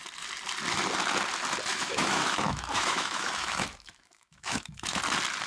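Plastic mailing bag crinkling and rustling as it is pulled and torn at by hand, with a few sharp crackles. The rustling stops for about half a second around four seconds in, then starts again.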